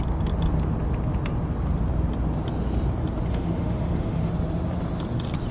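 Steady low rumble and hiss of wind and boat noise on the body-worn microphone, with a few light clicks from the baitcasting reel. The rumble drops away abruptly near the end.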